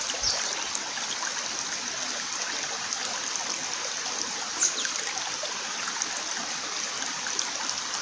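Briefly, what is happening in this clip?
Shallow mountain stream running over rocks and pebbles: a steady rushing and trickling of water.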